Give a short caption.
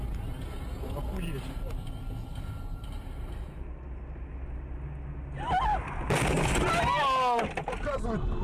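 Dashcam audio of road crashes.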